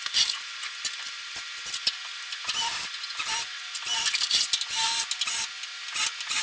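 A cordless drill boring into rusted truck-cab sheet steel. The bit cuts in a series of short bursts that start and stop, with a gritty, scraping metal-cutting sound.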